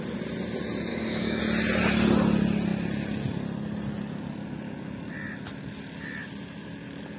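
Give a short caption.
A motor vehicle passes.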